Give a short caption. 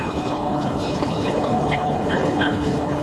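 A dog barking a few short times.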